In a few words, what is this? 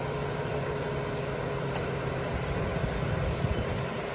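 car engine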